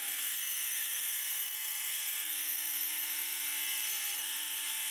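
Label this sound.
drill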